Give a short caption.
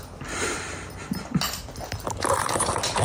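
A basenji nosing and pushing a plastic treat-dispenser wobble toy to get kibble out.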